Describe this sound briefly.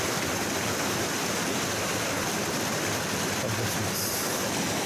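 Steady rushing of a mountain stream.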